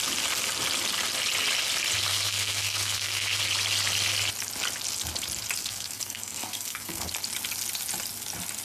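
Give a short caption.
Coated chicken wings deep-frying in hot oil.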